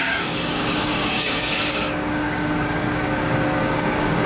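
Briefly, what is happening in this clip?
Large stone-cutting circular saw running and grinding through a block of stone, a steady harsh grinding hiss over the motor's hum.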